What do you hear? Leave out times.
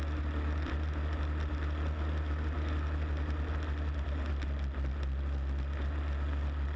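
Onboard sound of a racing hydroplane's engine running hard at racing speed, with rushing spray and wind over the hull.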